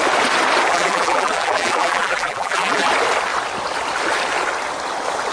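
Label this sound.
ocean waves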